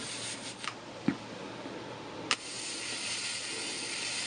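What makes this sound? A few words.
lighter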